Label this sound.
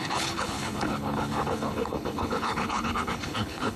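dog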